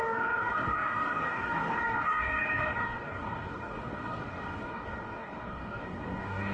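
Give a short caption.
An emergency vehicle's two-tone siren alternating between two pitches over street traffic.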